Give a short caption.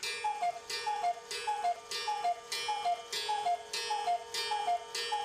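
Black Forest cuckoo clock with a one-day mechanical movement calling the hour.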